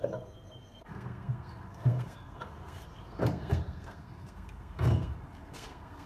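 Wood-on-wood knocking and scraping as a carved cottonwood dog model is handled on its pinned wooden base: several dull thumps, the loudest about five seconds in.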